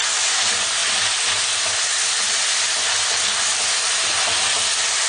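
Diced pork and chunky onion sizzling steadily in hot olive oil in a wok, a constant frying hiss.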